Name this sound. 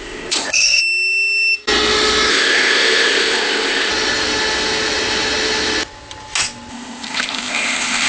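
air conditioner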